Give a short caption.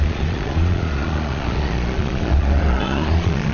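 Diesel bus engine running close by, a steady low hum under uneven low rumbling.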